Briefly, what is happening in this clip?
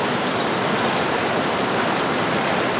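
Mountain river running: a steady, even rush of flowing water that does not change.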